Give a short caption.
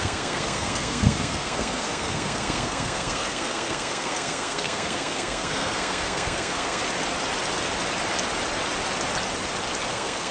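Steady, heavy rain hissing, with rolling thunder.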